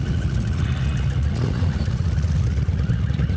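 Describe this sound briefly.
A steady procession of cruiser and touring motorcycles passes at low speed, their engines making a continuous deep rumble.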